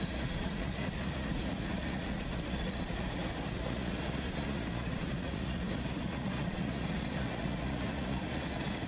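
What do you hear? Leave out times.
Covered hopper cars of a grain train rolling past: a steady noise of steel wheels running on the rails.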